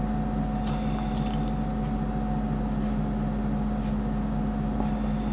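Steady low electrical hum with a faint hiss: the background noise of the recording, with a few faint short ticks about half a second in.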